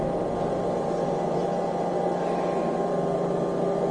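Steady hum of several unchanging tones over a soft hiss, a constant background drone with no distinct handling or tool noises standing out.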